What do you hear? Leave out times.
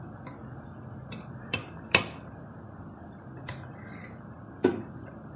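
Steel spoon clinking and tapping against a metal cooking pot while rice is spooned in and spread.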